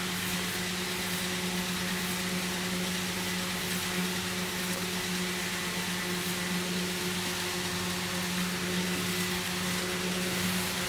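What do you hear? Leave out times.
Steady low hum of a running electric motor, with faint rustling of fingers rubbing through hair.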